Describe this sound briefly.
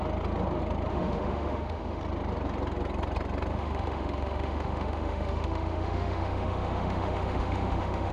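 Model T Ford four-cylinder flathead engine of a homemade tractor running steadily as the tractor drives.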